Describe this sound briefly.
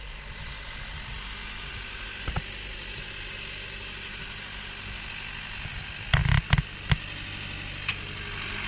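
Caterpillar 242B3 skid steer's diesel engine idling steadily.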